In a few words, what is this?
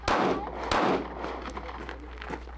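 pistol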